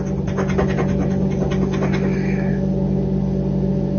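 Metal bottle opener scraping the coating off a paper scratch-off lottery ticket in a quick run of short strokes that fade out after about two seconds. A steady low hum runs underneath.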